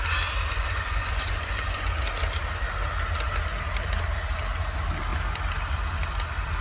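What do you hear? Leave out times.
Model train running on the layout: a steady low rumble with faint light clicks.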